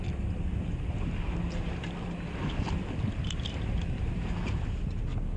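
Fishing boat's engine running with wind buffeting the microphone, and a few small clicks over it; the sharpest click, about three and a half seconds in, comes from a hand tally counter.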